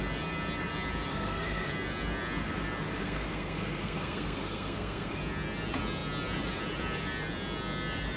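Steady electrical hum and buzz with a thin high whine, with a faint click about five and a half seconds in.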